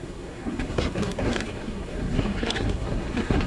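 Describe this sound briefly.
Trek Slash mountain bike riding fast over a rocky gravel trail: tyres crunching over loose stones, with a constant rattle and clatter from the bike and a low rumble of wind on the helmet camera.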